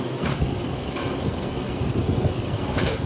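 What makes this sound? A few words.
factory machinery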